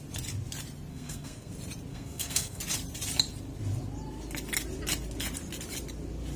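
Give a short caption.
Hand-weeding: irregular sharp clicks and rustles as weeds are pulled and handled with gloved hands.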